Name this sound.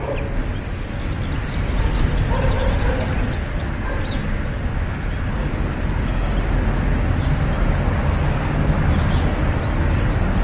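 bird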